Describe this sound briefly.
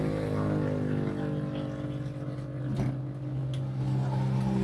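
A motor vehicle's engine running steadily close by, its pitch drifting slowly.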